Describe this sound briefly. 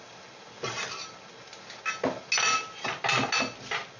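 Plates and cutlery clattering in a series of short clinks and knocks, as kitchenware is handled and set down.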